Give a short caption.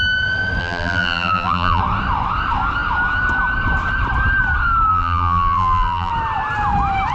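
Fire apparatus sirens on a responding fire engine and rescue unit.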